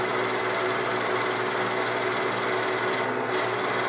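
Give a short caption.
A power tool with a fast hammering action running steadily against a cast-iron lathe casting, knocking off the old paint.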